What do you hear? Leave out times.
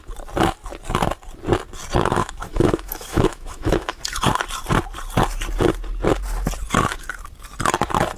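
A person biting and chewing hard crushed ice.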